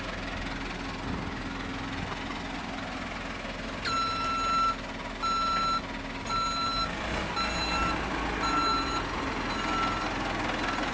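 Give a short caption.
1997 JCB 217 backhoe loader's diesel engine running steadily.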